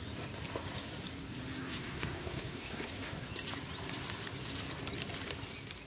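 Field ambience of scattered bird chirps and a thin, steady high whine over a low background hiss. Over it come light rustles and footsteps on dry grass as people get up and walk off, with a sharper clatter about three seconds in. The sound fades out at the very end.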